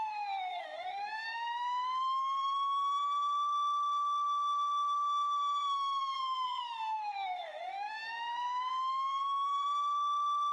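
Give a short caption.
Police car siren in a slow wail: the tone climbs to a held high note.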